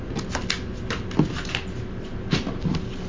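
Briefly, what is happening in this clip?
Cardboard and paper packing being handled and a stack of bagged comics set down on a wooden table: light rustling with a few short knocks.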